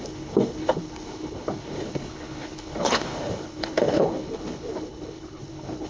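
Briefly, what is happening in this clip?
Brittle plastic coolant reservoir being handled and worked out of its mounting: scattered clicks, scrapes and knocks of hard plastic.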